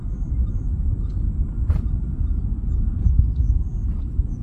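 Wind buffeting the microphone, making a steady low rumble, with one sharp click about two seconds in.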